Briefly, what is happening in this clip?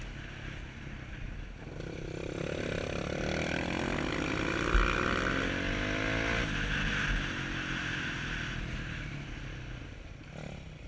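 Yamaha dirt bike engine being ridden, its pitch rising and falling again and again as the throttle is worked.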